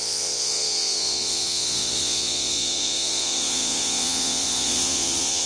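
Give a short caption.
Metal parts clinking and clanking as they are handled, with a light scratching of a marker.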